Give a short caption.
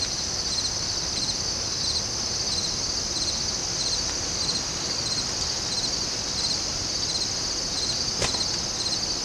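Crickets and other insects chirring in a steady, dense chorus with a regular pulsing beat, broken by a few scattered faint clicks.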